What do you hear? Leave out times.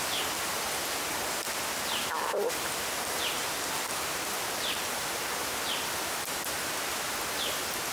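Outdoor forest ambience.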